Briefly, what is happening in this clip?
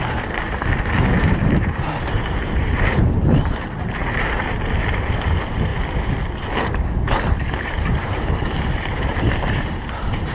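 Mountain bike ridden fast along a rough, wet woodland dirt trail: wind buffets the handlebar camera's microphone over steady tyre noise, with scattered knocks and clatter as the bike jolts over roots and stones.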